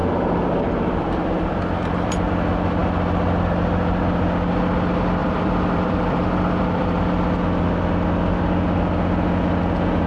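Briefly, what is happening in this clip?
Helicopter engine and rotor running on the ground, heard from inside the cabin.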